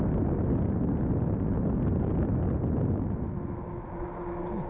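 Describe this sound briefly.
RadRover fat-tire e-bike riding on pavement, giving a steady mid-pitched hum.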